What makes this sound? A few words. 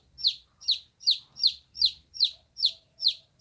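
chick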